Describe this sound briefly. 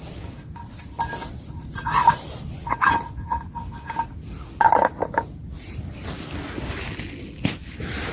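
Paper coffee filter and coffee bag crinkling and rustling while pour-over coffee is set up over camp cookware.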